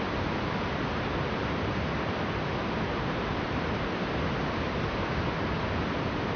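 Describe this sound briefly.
Birds calling and chirping over a low wind rumble.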